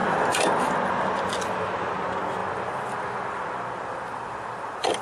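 Steel wrenches clicking against the rocker-arm adjusting nuts of a small overhead-valve engine while the valve lash is being set: a quick pair of light metallic clicks about half a second in and another near the end, over a steady hiss that slowly fades.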